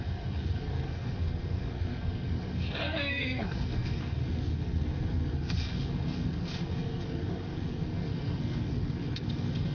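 Steady low rumble of a car's engine and tyres heard from inside the cabin while driving slowly. A brief voice sounds about three seconds in.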